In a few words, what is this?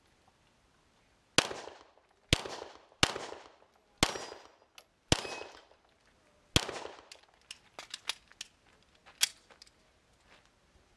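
gunshot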